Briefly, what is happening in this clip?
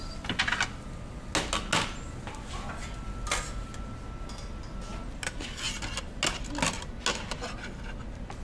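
A cleaver slicing through a rolled egg omelet.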